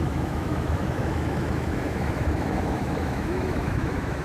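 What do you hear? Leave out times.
Street background noise: a steady low rumble of road traffic, mixed with wind buffeting the microphone.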